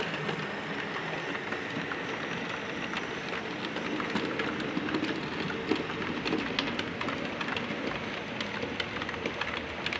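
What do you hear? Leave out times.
Model railway train, a steam locomotive with a rake of coaches, running past on the track: a steady rumble with a dense patter of fine clicks from the wheels over the rails and rail joints.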